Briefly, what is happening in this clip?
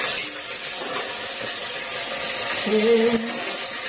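Sliced onions sautéing in hot oil in a stainless-steel pot on a gas burner, a steady sizzle as they are stirred with a metal ladle.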